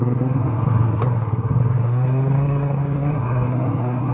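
Four-wheeler's engine pulling away from a slow, pulsing putter into a steady run, its pitch stepping up a little about three seconds in. A single sharp click about a second in.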